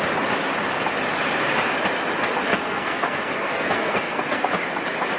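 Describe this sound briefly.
British Rail Class 47 diesel locomotive, with its Sulzer twelve-cylinder engine, passing close by with a train of passenger coaches.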